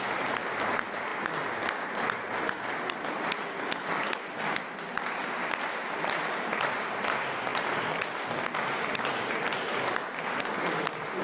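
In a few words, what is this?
audience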